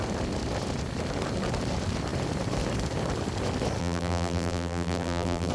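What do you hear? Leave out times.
Steady rush of wind on the microphone over the running noise of an Indian Railways passenger train travelling at speed, heard from a camera held out beside the moving coach.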